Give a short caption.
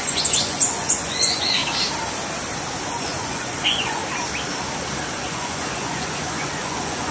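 Birds chirping on and off over a steady outdoor hiss.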